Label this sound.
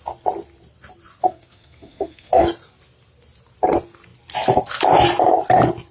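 hands marinating chicken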